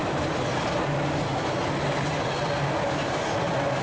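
Container flat wagons of a Freightliner intermodal freight train rolling past, a steady rumble and clatter of wheels on rail, with a faint steady tone above it.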